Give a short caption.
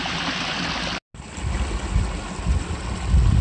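Water pouring over a small stone weir into a pool: a steady rushing splash.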